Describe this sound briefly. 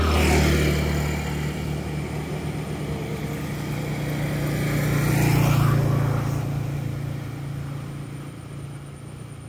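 Two motor vehicles driving past one after the other. Each engine hum and tyre noise rises and fades.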